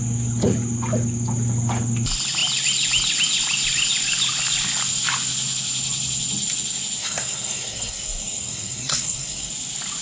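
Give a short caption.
Steady high-pitched insect drone.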